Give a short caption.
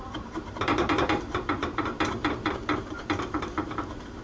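A spatula scraping and tapping against a frying pan while lifting the edges of a cooking omelette.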